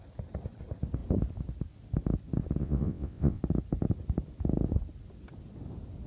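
Irregular low thumps and rumbling on the microphone, several a second, with a longer, louder rumble about five seconds in, then settling to a quieter low rumble.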